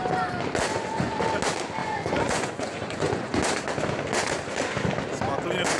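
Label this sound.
fireworks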